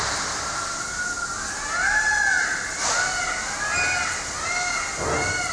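An animal calling again and again: short calls that rise and fall in pitch, about two a second, starting about half a second in, over a steady background rush.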